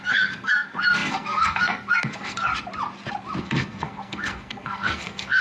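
A litter of 2.5-week-old standard poodle puppies squealing and whimpering. Many short, high-pitched cries overlap, several a second, as the mother dog steps in among them to nurse.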